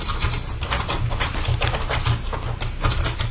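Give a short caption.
Pokémon trading cards being handled: a run of light clicks and papery slides of card against card.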